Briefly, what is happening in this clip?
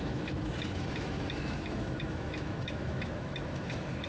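Inside the cab of a Fiat Ducato–based Bürstner motorhome driving slowly: steady diesel engine and road rumble.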